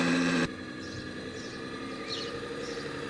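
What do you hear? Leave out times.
Scale RC truck's simulated diesel engine sound from its onboard sound module, running steadily with the pitch shifting between shots.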